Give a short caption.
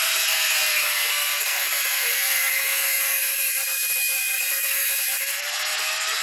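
Electric angle grinder cutting into a bicycle frame bar: a loud, steady high whine with a harsh grinding hiss, its pitch sagging a few times as the disc bites.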